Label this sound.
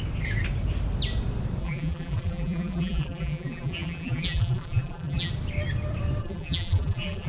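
bird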